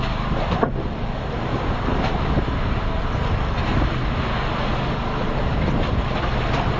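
Steady drone of a fishing boat's engine running, with wind on the microphone and a few faint knocks.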